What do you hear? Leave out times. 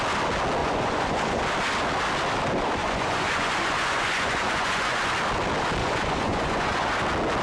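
Loud, steady wind rushing over the microphone of a camera on a motorcycle moving at highway speed.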